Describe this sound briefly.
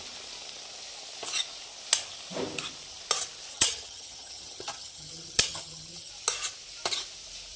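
Food sizzling in a pan with a steady hiss, while a utensil stirs it, knocking and scraping against the pan at irregular moments, with a few longer scrapes.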